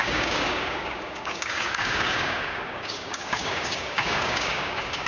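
Fencers' feet stamping and thudding on the piste during a sabre attack, with sharp clicks of blades meeting, over a broad rushing noise in a large hall.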